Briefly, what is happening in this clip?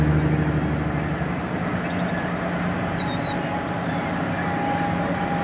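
Diesel-electric locomotives running under low throttle, a steady engine drone that swells and shifts pitch slightly as they move.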